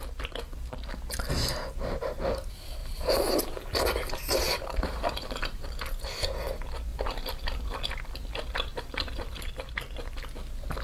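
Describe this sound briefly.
A person eating close to the microphone: chewing and biting soft hot pot noodles and kelp.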